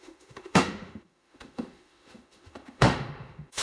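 Two loud thuds about two seconds apart, with fainter knocks between, as a pair of riding boots is handled and set down. Near the end a sudden burst of loud TV-static hiss with a steady tone starts: a video transition effect.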